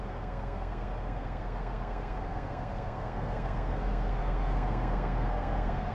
Maribor, station hall - afternoon ambience
place revisited
(Sony PCM D50, Primo EM172)